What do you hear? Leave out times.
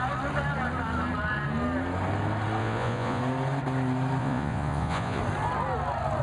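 Several front-wheel-drive demolition derby cars' engines revving up and down over one another as they manoeuvre and ram.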